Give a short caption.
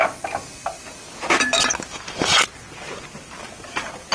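Hand hammer blows on a red-hot bar of coil spring steel clamped in a post vise, upsetting it to form a railroad-spike head.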